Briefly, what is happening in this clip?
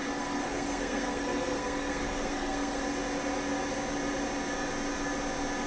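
CNC vertical milling machine cutting a slot in a metal block with an end mill under flood coolant: the spindle and cut give a steady whine of several held tones over an even spray hiss.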